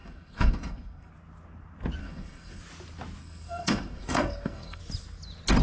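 A series of sharp knocks and bangs, about five strikes a second or two apart, the last the loudest, over a steady low hum.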